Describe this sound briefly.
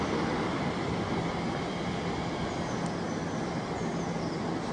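TfL Rail Class 345 Aventra electric multiple unit pulling slowly out of the platform: a steady rumble of wheels on rail with the hum of its electric traction gear. Short high chirps recur over the top.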